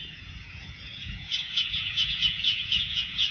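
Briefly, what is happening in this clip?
Outdoor nature ambience with a steady low rumble.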